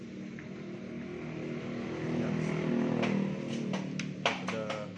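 A motor vehicle engine passing by, growing louder to a peak about three seconds in and then fading away, with faint voices and a few clicks near the end.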